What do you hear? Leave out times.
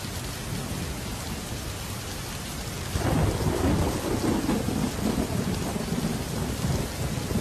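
Heavy rain pouring steadily onto wet ground.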